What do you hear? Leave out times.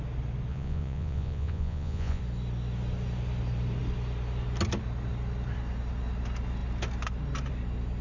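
Heavy diesel truck engine idling steadily, the tow truck's engine running beside a truck that cannot start.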